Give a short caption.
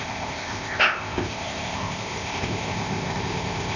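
Kobelco Yutani SK045 excavator's diesel engine running steadily, its pitch shifting as the hydraulics take load. Several sharp snaps and knocks, two of them close together, come as the bucket works through brush and small trees.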